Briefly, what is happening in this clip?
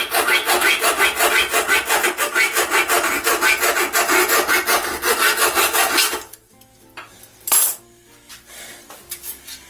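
Keyhole saw cutting through thin sheet steel in short, rapid strokes, sawing away the metal between drilled holes to join them into one opening.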